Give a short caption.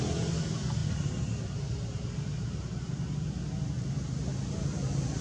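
Indistinct human voices talking over a steady low rumble, with a high hiss that swells and fades several times.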